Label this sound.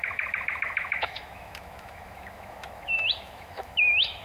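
nightingale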